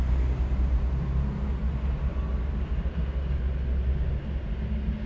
Koluszki, Poland - viaduct
Under the viaduct, 3rd World Listening Day.
18 July 2012